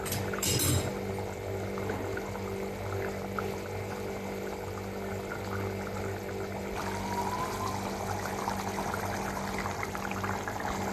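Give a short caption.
Prawn masala curry bubbling in an aluminium pot while a metal ladle stirs it, with scraping and small clinks against the pot.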